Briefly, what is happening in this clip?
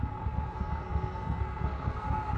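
Approaching diesel freight train led by a Canadian Pacific locomotive with a BNSF unit: a low rumble grows steadily louder as it nears, with a steady high-pitched tone running over it.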